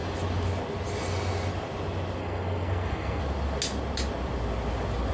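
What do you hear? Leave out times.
Hard plastic model parts clicking and tapping as they are handled and fitted together.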